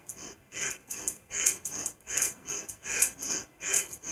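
A woman doing bellows breath: forceful, rhythmic breathing in and out through the nose. There are about five sharp exhales, each followed by a quicker inhale, a little over one full breath a second.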